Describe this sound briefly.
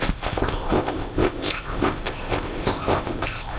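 Shaved ice being bitten and chewed close to the microphone.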